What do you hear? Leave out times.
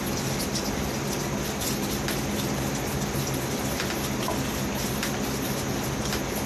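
Whitetail fawns sucking on bottle nipples on a feeding rack: scattered small wet clicks and smacks.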